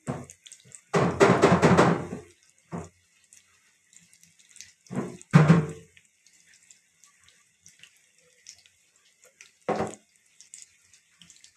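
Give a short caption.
Hot oil sizzling as battered fritters deep-fry in a cast-iron kadai.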